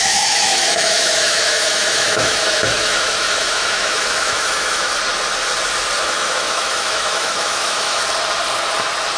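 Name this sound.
sizzling candy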